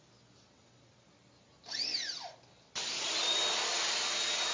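Pressure washer cutting in about three seconds in: a loud steady hiss of the water jet on wooden slats, with a steady whine from the machine. Before it, a low hum and a brief swooping squeal about two seconds in.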